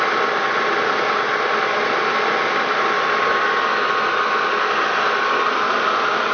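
Lodge and Shipley engine lathe running with its four-jaw chuck and a long shaft turning: a steady hum of the headstock and gear train, with several steady whining tones over an even mechanical noise.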